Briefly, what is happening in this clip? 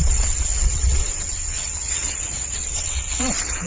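Insects buzzing steadily in a high, thin tone.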